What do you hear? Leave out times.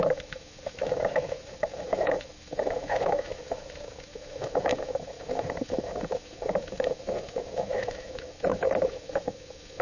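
Muffled underwater noise through a camera's waterproof housing: water rushing and sloshing past with irregular knocks and clicks over a steady hum.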